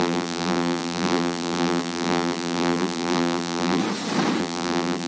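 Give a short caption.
1933 Burmeister & Wain diesel engine, the H.C. Ørsted power-station engine, running steadily with an even, repeating beat.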